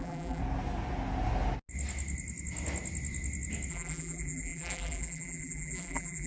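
Night insects trilling steadily: a high, fast-pulsing trill with a second, lower steady trill beneath it, both faint. It starts suddenly about two seconds in, after faint outdoor background noise, and cuts off just before the end.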